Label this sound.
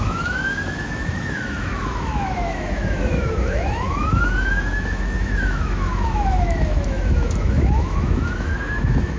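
siren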